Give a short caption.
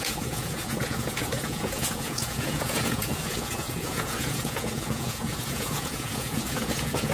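Dry firewood sticks knocking and clattering against each other and the hearth bricks as they are handled and laid in a wood-fire stove.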